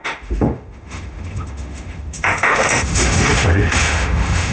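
Metal parts clinking and clattering as they are handled, a few soft knocks at first, then a busier run of sharp clinks from about halfway in.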